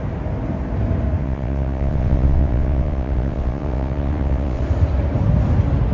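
Steady low rumble of vehicles, growing a little louder about one and a half seconds in.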